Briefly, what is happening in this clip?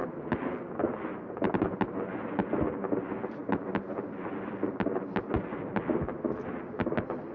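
Aerial fireworks shells bursting. A few separate bangs come first.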